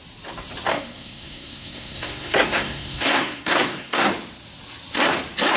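Pneumatic impact wrench hammering in a series of short bursts, mostly in the second half, as it backs out an 18 mm bumper-mounting bolt.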